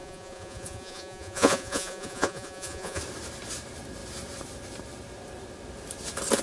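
Close handling sounds from fingers working foam-tape-wrapped 6mm motors into a carbon-fibre micro quadcopter frame: a cluster of scratchy clicks and rubs about one and a half seconds in, a few lighter ticks after it, and another scratchy cluster near the end.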